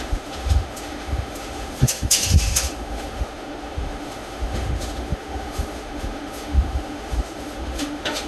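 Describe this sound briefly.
Paper towel wiped over a car's painted hood with rubbing alcohol: soft, irregular rubbing and handling noises.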